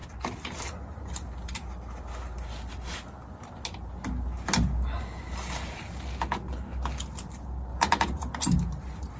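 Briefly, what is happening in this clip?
Pliers working old locking wire out of the bolts of a Daimler Ferret's epicyclic wheel hub.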